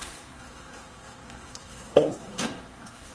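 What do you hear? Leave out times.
Hands working thin cedar strips and a glue bottle on a small kayak model form.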